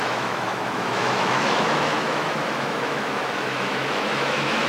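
Two Allison aircraft engines in a modified pulling tractor running flat out under load as it drags the sled, a loud steady roar that holds without a break.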